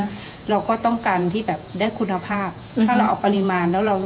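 Steady high-pitched insect drone, one unbroken tone held throughout, with a voice talking over it.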